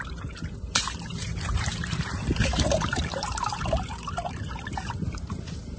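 Shallow water trickling and splashing, with many small wet clicks and one sharp knock about a second in.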